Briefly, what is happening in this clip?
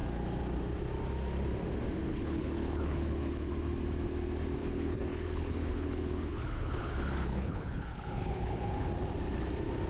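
Go-kart engine running hard, heard from on board, its revs climbing on the straights and dropping as it slows for corners, over and over through the lap.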